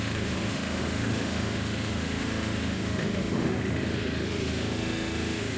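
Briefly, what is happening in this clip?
Outrigger boat's engine running steadily under way, with the rush of wind and water spray, heard from on board.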